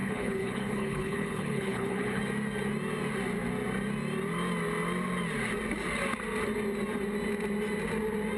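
Class 1 off-road racing buggy's engine heard from on board, revving up and down as the car is thrown through the turns, with a drop in revs about five and a half seconds in.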